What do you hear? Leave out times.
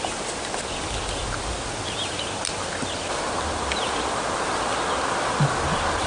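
A knife whittling a small wooden stick, very faint: quiet scraping and ticks.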